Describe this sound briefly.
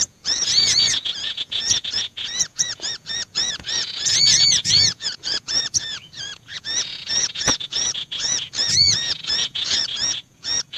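Bird-lure recording of several small birds chirping and chattering at once, a mix of a sirtu's chattering, a sogok ontong's busy calls and a kehicap ranting's "kejepit" distress calls, the cries of a held bird used to draw small birds down.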